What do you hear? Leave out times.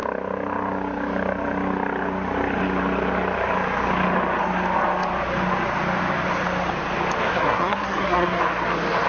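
Light single-engine turbine helicopter flying overhead.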